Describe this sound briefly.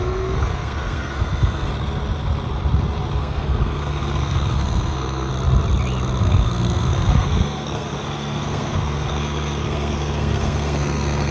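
Kubota M6040 SU tractor's diesel engine running steadily under load as it drives a rear rotary tiller through a wet rice paddy, a low drone.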